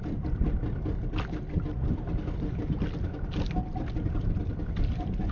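Small fishing boat's motor running steadily: a low rumble with a faint pulsing hum, and a few short clicks scattered through it.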